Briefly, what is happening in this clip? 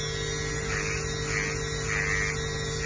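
Dragonhawk Mast Tour Pro rotary tattoo pen running at 8 volts, a steady electric hum, driving a large 27-needle cartridge that it cannot move at 7.7 volts.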